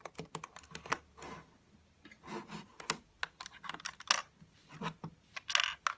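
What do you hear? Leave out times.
LEGO puzzle box being handled: irregular plastic clicks and clacks as its brick panels are pushed, slid and snapped, some in quick clusters, with short pauses between.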